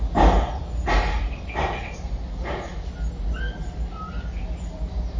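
A run of about five short animal calls, roughly two-thirds of a second apart, each weaker than the last, stopping about two and a half seconds in. Faint short high chirps follow.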